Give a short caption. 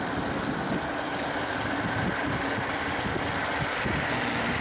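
Steady rolling rumble of a hand-pushed rail trolley's steel wheels running along the railway track.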